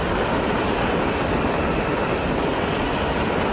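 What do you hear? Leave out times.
Steady rushing wind noise on the microphone mixed with tyre and road noise from a vehicle riding along an asphalt road.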